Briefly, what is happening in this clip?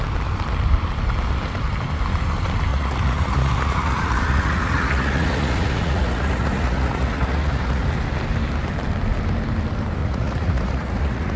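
Wind buffeting the microphone in an uneven low rumble.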